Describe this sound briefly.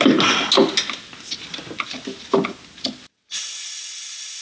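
Pneumatic vacuum bleeder pump (Busching "Chameleon") hissing steadily as it draws old clutch fluid out through the bleed hose.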